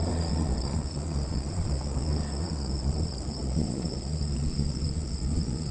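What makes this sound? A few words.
insects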